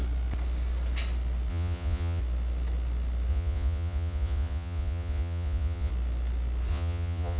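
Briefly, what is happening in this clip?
A 3D-printed plastic pendulum wall clock with a deadbeat escapement ticking.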